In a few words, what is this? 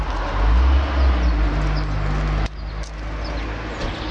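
road traffic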